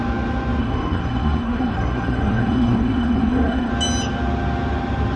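Steady hum with a few unchanging tones inside the cab of an Otis hydraulic elevator, the low part of the hum swelling a little midway. A short high beep sounds once, about four seconds in.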